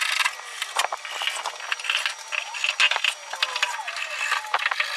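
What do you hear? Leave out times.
Fast, high-pitched clatter of flat-pack cabinet assembly: rapid clicks, knocks and squeaks of panels, hardware and hand tools, the sound sped up along with the footage.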